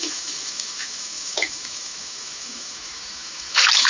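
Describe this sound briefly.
Onion-and-spice mixture sizzling in a steel wok while a wooden spoon scrapes and stirs it, with a few clicks of the spoon on the metal.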